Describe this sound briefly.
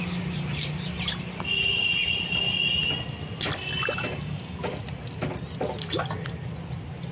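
A nylon cast net being handled as fish are picked out of it by hand: the mesh rustles with scattered light clicks and taps, over a steady low hum.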